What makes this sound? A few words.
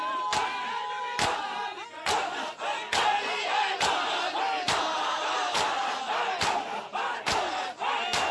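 chest beating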